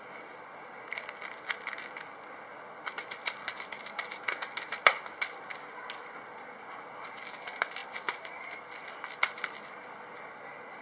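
A cat batting and scuffling a bird toy, making irregular flurries of quick clicks and rustles with one sharper knock about halfway through; it sounds like a bird flapping.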